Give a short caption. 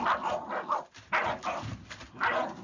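Two American Staffordshire bully puppies play-fighting, with short yappy barks and whimpers as they tug at a cloth, and newspaper rustling under their feet.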